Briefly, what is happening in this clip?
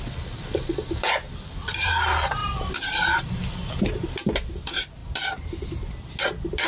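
Spatula scraping and knocking irregularly against a wok as chopped Chinese cabbage is stir-fried, the cabbage sizzling in the oil.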